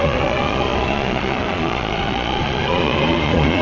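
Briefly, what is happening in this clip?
Electric multiple unit pulling away.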